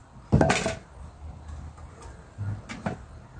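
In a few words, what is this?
handsaw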